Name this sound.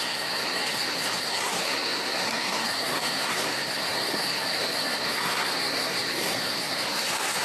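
cricket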